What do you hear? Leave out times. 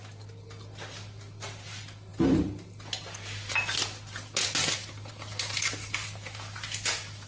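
Scattered clinks and knocks of kitchen dishes and utensils.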